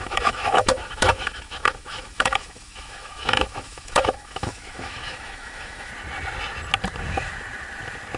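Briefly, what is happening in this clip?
Steady wind noise on an action camera's microphone during a tandem paraglider launch and flight.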